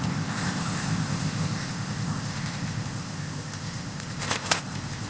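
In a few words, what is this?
vehicle engine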